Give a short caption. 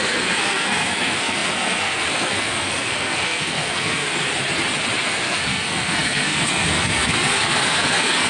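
Waterfall pouring into a rocky pool.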